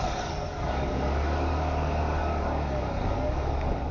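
Honda CH80 Elite scooter's small single-cylinder engine running as the scooter pulls away under throttle, a steady low hum that steps up about a second in.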